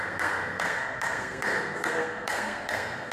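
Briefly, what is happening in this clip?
Body-percussion finger clicks.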